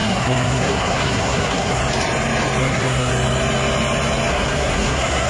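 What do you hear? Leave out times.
Diesel engine of a wheeled sugarcane grab excavator running steadily while it works, a constant low hum with no pauses.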